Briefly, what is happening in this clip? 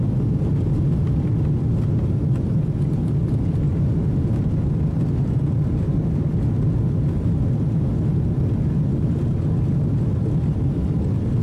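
Steady cabin noise of a Boeing 777-200 climbing after takeoff: its jet engines and the air rushing past make an even, loud, low rumble.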